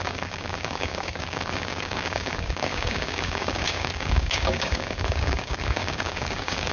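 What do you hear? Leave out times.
Steady rain falling on open ground, dotted with short clicks and knocks from a shovel working wet dirt and a metal wheelbarrow.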